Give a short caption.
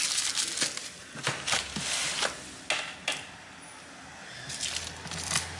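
A laptop being handled and set down on bubble wrap: plastic crinkling with a string of irregular clicks and knocks.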